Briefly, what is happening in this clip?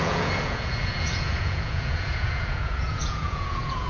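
City street traffic.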